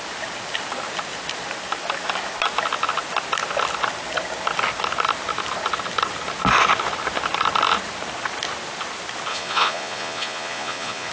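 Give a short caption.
Underwater crackling and clicking: scattered soft ticks in irregular clusters.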